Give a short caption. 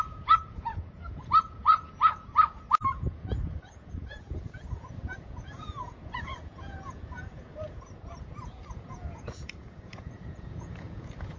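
Puppy yipping: a quick run of short high-pitched yips.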